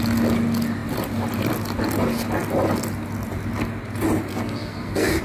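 Fork stirring and scraping through flour, egg and water in a stainless steel bowl: irregular soft scrapes as the batter is mixed, the loudest stroke about four and a half seconds in. A steady low hum runs underneath.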